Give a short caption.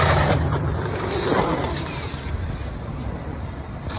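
Kyosho Monster Tracker 2.0 RC monster truck's brushless motor whining, its pitch rising and falling repeatedly as it is throttled, together with tyre noise on dirt and pavement.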